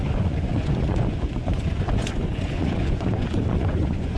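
Mountain bike rolling fast downhill over loose rocky dirt: wind buffeting the mounted camera's microphone, with tyres crunching on gravel and the bike rattling over bumps in many short knocks.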